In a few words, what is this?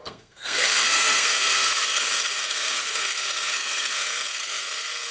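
electric drill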